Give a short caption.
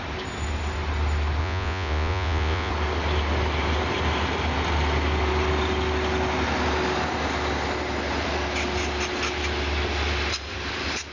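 CFR class 82 diesel-hydraulic locomotive with a Caterpillar engine approaching and running past.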